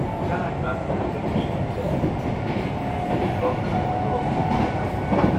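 Steady running rumble of the Kintetsu Blue Symphony electric train heard from inside the passenger car as it travels along the line.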